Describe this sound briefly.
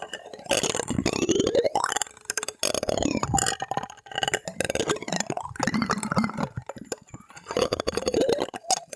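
White plastic spoons scraped and rubbed against the plastic dome of a star projector, making a rasping, grating scrape.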